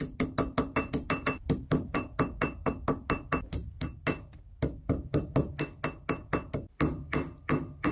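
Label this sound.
sanding and filing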